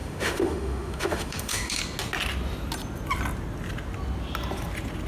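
Scattered clicks and light plastic knocks from a National 24V cordless hammer drill and its battery being handled. The motor does not start: on an 18V battery the drill lacks the power to run.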